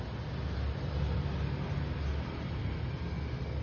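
A steady low rumble, with no single event standing out.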